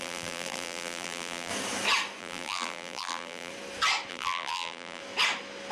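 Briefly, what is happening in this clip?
Pug puppy barking at a running vacuum cleaner, its motor humming steadily underneath.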